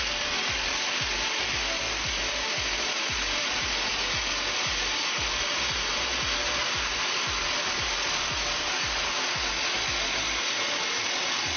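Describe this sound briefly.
Hydraulic rock drill of a Resemin Raptor 55 long-hole drilling rig running, drilling long holes with a 64 mm bit: a loud, continuous clatter with rapid low pounding.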